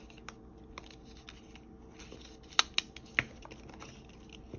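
Thin metal of folded tuna-can lids clicking and crinkling as fingers press the folds tighter: scattered small ticks, with a few sharper clicks about three seconds in.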